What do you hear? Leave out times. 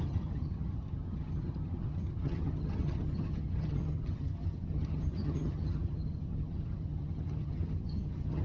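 Steady low rumble of a vehicle driving along a rough village road: engine and road noise.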